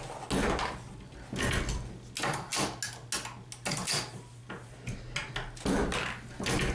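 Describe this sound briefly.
Hornady Lock-N-Load progressive reloading press worked by hand while .223 brass is sized and deprimed: many sharp metallic clicks and clinks of brass cases and press parts.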